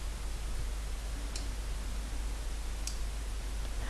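Two faint, short clicks about a second and a half apart over a steady low hum.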